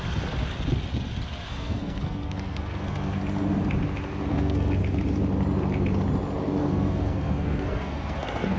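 Wind rumbling on the microphone, then a steady low engine hum with several even tones that sets in about two seconds in and fades near the end.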